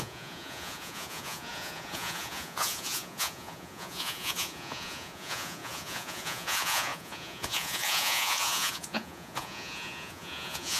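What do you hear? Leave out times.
Hands rubbing a terry towel over a sticky adhesive silk-screen transfer and peeling the towel back off it, a rustling, crackly peel. It is de-tacking the transfer so it is less sticky.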